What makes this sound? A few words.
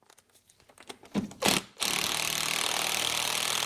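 cordless drill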